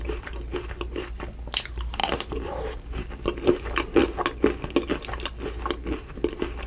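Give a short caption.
Close-miked chewing of a bite of Lotus Biscoff ice cream bar, its chocolate and biscuit-crumb shell crunching between the teeth in many quick, irregular crackles.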